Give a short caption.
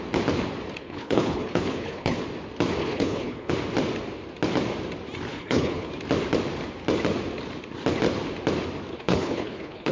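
Fireworks display.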